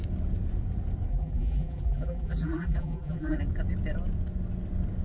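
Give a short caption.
Steady, loud low rumble of a car driving on a concrete road, heard from inside the cabin, with a few light rattling clicks.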